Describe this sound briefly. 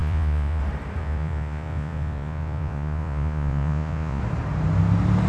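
City street traffic with a tram.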